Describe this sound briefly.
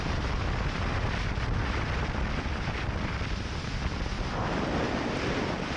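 Wind rushing over the microphone of a camera on a moving motorcycle.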